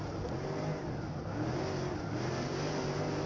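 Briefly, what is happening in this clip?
Steel block dirt late model's V8 racing engine at race pace, heard on board.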